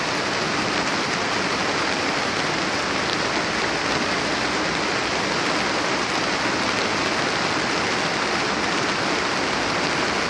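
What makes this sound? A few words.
rain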